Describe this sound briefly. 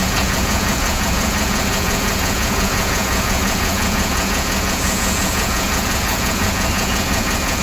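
Diesel engine of a Hyundai 220LC-9S hydraulic excavator running steadily while it digs and loads sand.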